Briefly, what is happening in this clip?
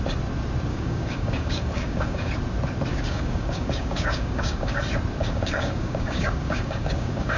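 Pen writing on a paper tanabata wish strip (tanzaku): faint, quick scratching strokes in short runs with pauses between them.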